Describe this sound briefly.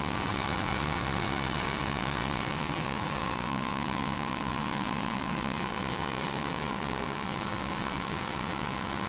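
LiuGong wheel loader's diesel engine running as the machine is worked.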